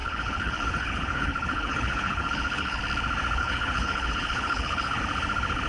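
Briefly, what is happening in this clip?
Police motorcycle siren sounding a fast-pulsing high tone that holds one pitch throughout, over the rumble of the motorcycle's engine and wind noise at speed.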